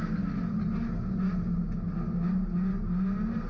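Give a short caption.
BMW E30 race car's M50B28 straight-six engine, heard from inside the cabin, revving up and down over and over as the car is driven hard.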